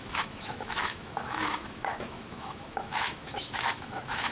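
Large chef's knife chopping fresh coriander leaves on a wooden cutting board: unevenly paced strokes about two a second, each a short cut ending in a tap of the blade on the board.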